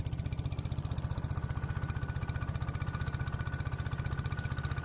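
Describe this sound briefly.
A long-tail boat's engine running steadily at speed: a loud, constant low drone.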